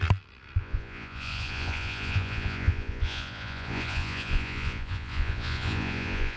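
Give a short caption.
Motocross bike engine heard close up from on the bike, revving hard and falling off repeatedly with throttle and gear changes, over heavy wind rumble, with sharp knocks from the ruts and jumps.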